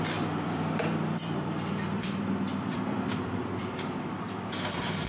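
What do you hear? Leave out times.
Electric arc welder welding steel electrical-conduit tubing: a steady machine hum with the arc crackling in short runs.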